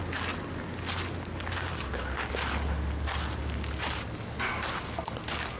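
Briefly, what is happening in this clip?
Footsteps of someone walking on a garden path, irregular short steps over a steady low hum.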